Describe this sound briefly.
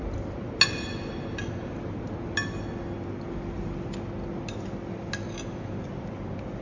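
Metal spoon clinking against a ceramic plate while eating: a few light clinks.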